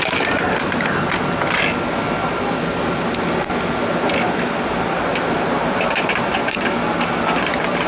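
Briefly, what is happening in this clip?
Phillips screwdriver clicking and scraping against the screws of a wireless microphone receiver's back panel as they are turned.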